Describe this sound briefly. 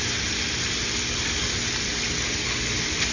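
Sliced green and yellow squash and onions sizzling steadily in olive oil in a skillet on a high burner.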